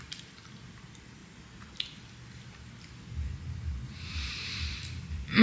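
A person quietly chewing a mouthful of natto, sticky fermented soybeans, with a couple of faint clicks and a breath through the nose. Near the end comes a loud, steady hummed "mmm" as she tastes it.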